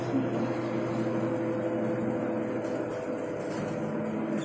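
Renault 12M city bus heard from inside the passenger cabin while driving, its diesel engine droning steadily over road and tyre noise. Near the end the hiss fades and the engine note shifts as the bus eases off.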